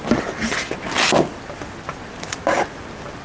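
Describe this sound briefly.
Handling noise of a tablet and its cardboard box: fingers brushing and sliding on the device and card, light clicks and taps.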